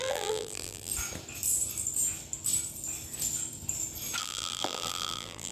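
A young child's brief high, wavering squeal, followed by scattered light clicks and rattles, as of toys being handled.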